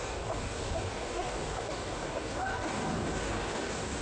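Light water splashing and lapping in an indoor pool as a child paddles along on a foam kickboard, over a steady hall ambience. A short steady tone, just under a second long, sounds about two and a half seconds in.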